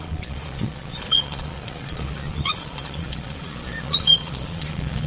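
Wind rumbling steadily on the microphone of a bicycle riding uphill, with a few short high chirps and faint clicks over it.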